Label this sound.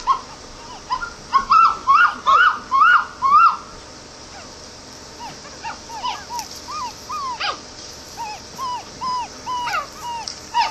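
monkey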